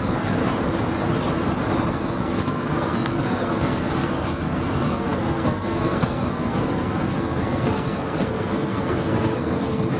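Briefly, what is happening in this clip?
Interior noise of a Daimler Fleetline double-decker bus at cruising speed, heard on the upper deck: the steady drone of its Leyland engine and transmission with road noise and repeated light rattling from the bodywork.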